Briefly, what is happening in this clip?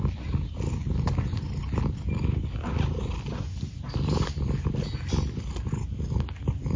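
A cat purring steadily.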